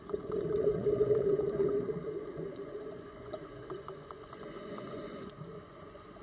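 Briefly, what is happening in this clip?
Scuba diver's breathing through a regulator, heard underwater.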